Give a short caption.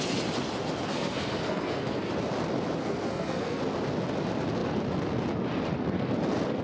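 Radio-controlled Skymaster A-10 model jet flying, its engines making a steady rushing noise.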